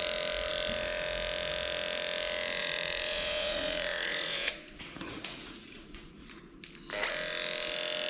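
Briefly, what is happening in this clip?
Cordless electric dog clippers running with a steady hum as they cut through a matted, muddy coat on a small dog's legs and feet.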